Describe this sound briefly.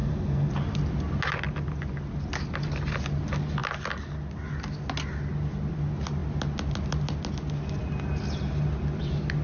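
Handling of iPhone packaging: sharp clicks and light rustles from a charging cable.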